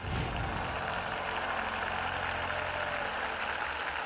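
A steady rushing noise that swells in just after the start, with a brief low rumble at its onset.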